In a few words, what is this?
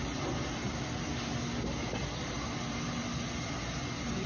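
machinery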